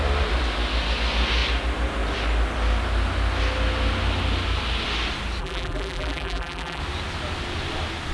Scarborough, UK - motorcycle road racing 2012 ...
600-650cc twins practice ... Ian Watson Spring Cup ... Olivers Mount ... Scarborough ... binaural dummy head ... grey breezy day ...